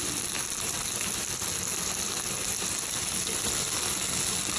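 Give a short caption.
Chicken breast and potato slices sizzling as they fry in oil in a pan.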